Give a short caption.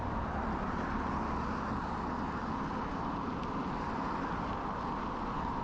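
Steady wind rush on the microphone and tyre noise on wet pavement from an e-bike riding fast in pedal assist 5, with a steady hum running under it.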